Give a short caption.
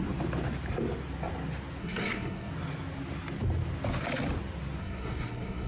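Cardboard packaging being opened and handled: scattered taps, knocks and scrapes of box flaps and card.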